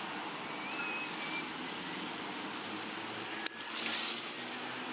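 Steady outdoor background noise with a low engine-like hum, broken by one sharp click about two-thirds of the way through and a brief hiss just after it.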